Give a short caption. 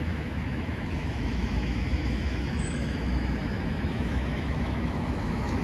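Steady low background rumble, even throughout, with no distinct sounds standing out.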